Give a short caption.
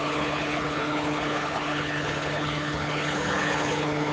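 Philips SmartPro Active robot vacuum cleaner running with its suction fan on the raised power setting: a steady whirr with a hum, slightly louder than its normal setting.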